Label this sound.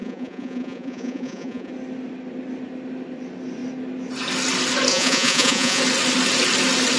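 water tap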